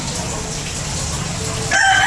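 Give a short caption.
Roosters crowing.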